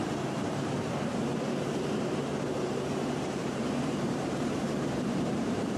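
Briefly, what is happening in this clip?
Automatic gantry car wash at work: a steady rush of water spray and spinning brushes over a car, with a low motor hum underneath.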